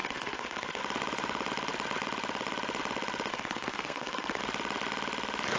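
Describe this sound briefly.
YS F-120 four-stroke glow engine swinging a 15x8 propeller, idling steadily at about 2,500 rpm.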